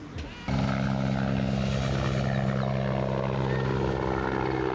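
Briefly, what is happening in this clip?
Helicopter flying overhead.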